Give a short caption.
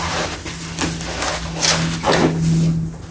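Rustling and crinkling of a thin foam packing sheet being handled and unwrapped from around a plastic part, in short irregular scrapes, over a faint steady hum.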